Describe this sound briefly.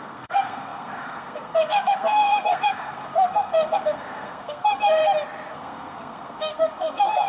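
Whooper swans calling.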